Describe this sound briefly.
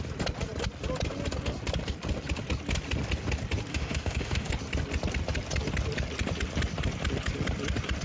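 Vintage Japanese farm stationary engine (nohatsu) running steadily at idle.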